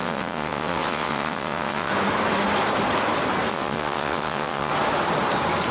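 Steady rushing background noise of wind and distant road traffic.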